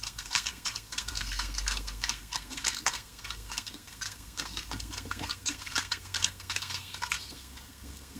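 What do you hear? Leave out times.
Pigeons pecking grain from the plastic tray of a bottle feeder: a faint, steady patter of many quick beak clicks.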